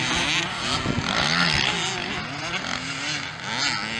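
Several small motocross bikes of the mini-moto and 65cc classes racing, their engines revving up and down over and over with the throttle, several engine notes overlapping.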